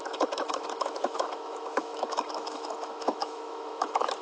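Computer keyboard keys clicking in irregular keystrokes, with a quick run of keystrokes near the end, over a steady background hum.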